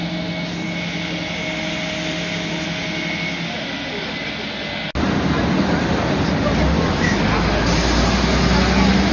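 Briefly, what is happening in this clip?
Turntable-ladder fire truck's diesel engine running steadily, with a faint high steady whine over its hum.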